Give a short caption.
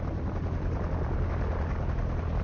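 Helicopter in flight: a loud, steady rotor and turbine noise with a fast, even beating from the rotor blades.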